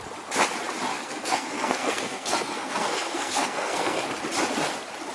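Water splashing as a bamboo polo fish trap is plunged again and again into shallow river water, about once a second, over the wash of people wading.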